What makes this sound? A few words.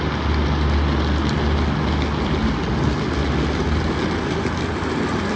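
diesel train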